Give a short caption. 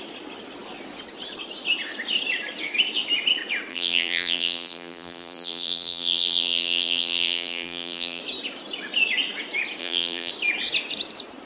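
Songbirds singing almost without pause.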